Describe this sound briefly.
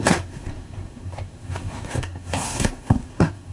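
A mail package being opened and handled by hand: rustling, scraping and crinkling of packaging.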